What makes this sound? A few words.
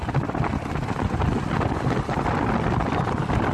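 wind noise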